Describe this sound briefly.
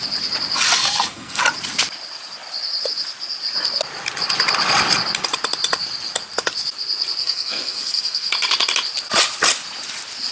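Short scrapes, taps and knocks of masonry hand tools on concrete: an aluminium spirit level and marker pen being handled on the slab.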